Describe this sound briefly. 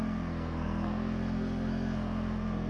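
CF Moto 520S ATV's single-cylinder engine running steadily under way.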